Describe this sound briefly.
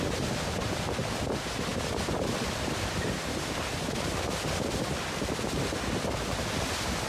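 Wind buffeting the microphone in uneven gusts over the steady rush of the sea, heard from a moving ferry.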